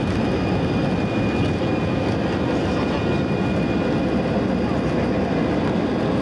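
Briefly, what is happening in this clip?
Airbus A319 cabin noise during take-off: the jet engines run steadily at take-off power, with a dense low rumble and a faint high whine.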